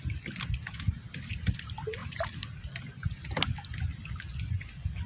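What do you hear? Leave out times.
Sea water lapping and dripping around a small outrigger boat, with scattered light clicks and small splashes as a wet multi-hook fishing line is hauled in by hand.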